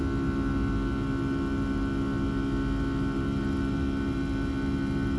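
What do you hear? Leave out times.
Boeing 757-200's Rolls-Royce RB211-535E4B turbofans running at takeoff thrust through the takeoff roll and lift-off, heard from inside the cabin: a loud, steady engine sound with several strong held tones over a deep rumble.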